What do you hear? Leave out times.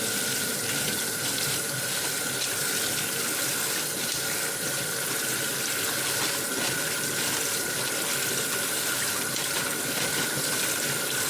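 Kitchen tap running hard into a stainless steel sink, water splashing over gooseberries in a colander as they are rinsed by hand, with a few knocks.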